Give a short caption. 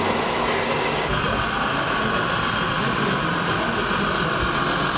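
Busy hall ambience: a crowd talking under the running of radio-controlled model trucks.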